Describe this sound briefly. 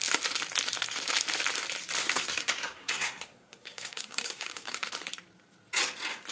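Plastic wrapper of a Maggi 2-Minute Noodles packet crinkling loudly and irregularly as it is handled, broken by two abrupt cuts.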